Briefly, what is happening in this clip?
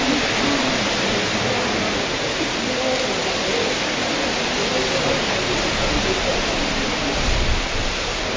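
Indistinct murmur of voices from a small crowd of mourners over a steady rushing noise.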